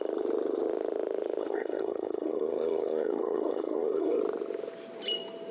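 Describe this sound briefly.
African elephant rumbling.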